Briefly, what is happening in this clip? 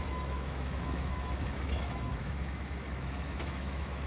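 Bobcat T590 compact track loader's diesel engine running.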